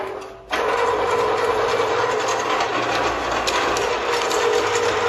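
Electric wire stripping machine running under power, its geared motor giving a steady whine while it strips a foam-insulated filter (coaxial) cable. The sound drops out for a moment under half a second in, then carries on steadily with a few faint ticks.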